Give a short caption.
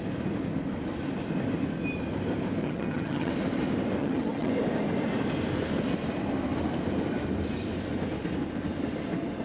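Intermodal freight train cars rolling past close by.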